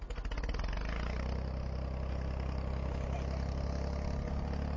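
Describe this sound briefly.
Truck engine running with a steady low rumble, heard from on board a ride pulling riders out over a farm field.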